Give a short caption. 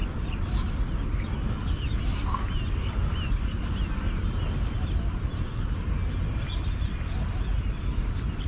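Birds chirping.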